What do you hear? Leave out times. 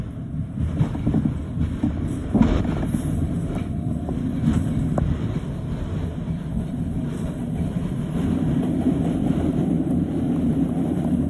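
New York City subway train on the 1 line running on the elevated tracks, heard from inside the car: a steady rumble of wheels on rails with a few sharp clacks.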